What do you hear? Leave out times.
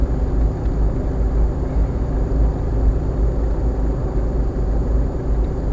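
Steady low rumble inside a stationary car's cabin with the engine idling.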